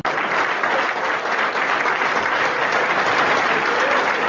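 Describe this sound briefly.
Large crowd applauding.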